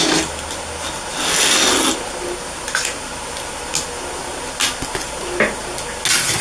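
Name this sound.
marker pen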